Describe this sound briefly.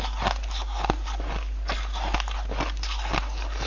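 Frosty white ice being bitten and chewed close to a lapel microphone: a steady run of sharp, brittle crunches as the ice breaks between the teeth, over a constant low hum.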